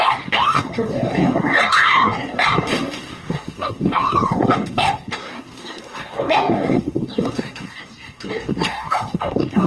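Small terrier dogs barking and yapping in play, short high barks coming in quick, irregular runs with brief pauses between them.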